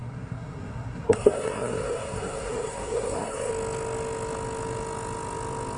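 Small ultrasonic cleaner bath starting up: two sharp clicks about a second in, then a steady mid-pitched tone with a high hiss that runs on.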